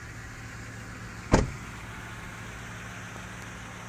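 Toyota Tundra V8 idling steadily, with a single loud door slam about one and a half seconds in.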